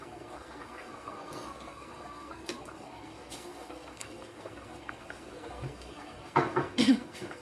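Liquid sounds of a thin curry in an aluminium cooking pot as fried hilsa fish pieces are put in and stirred with a spoon. A few short loud sounds come about six and a half seconds in, and one more near the end.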